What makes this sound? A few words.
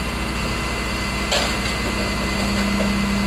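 garbage truck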